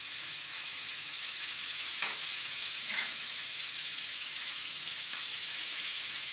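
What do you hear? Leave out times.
Rolled chicken pieces frying in oil and melting butter in a small pan: a steady sizzle.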